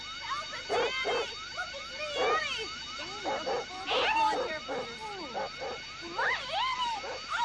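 A dog yelping and whining in a run of short calls that rise and fall in pitch, over a few steady high tones.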